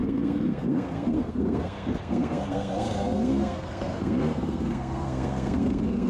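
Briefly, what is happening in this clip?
Enduro dirt bike engine heard up close from the rider's own bike, revving up and down repeatedly as it works along a rough hillside trail.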